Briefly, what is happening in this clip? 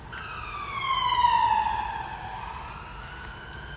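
A siren wail.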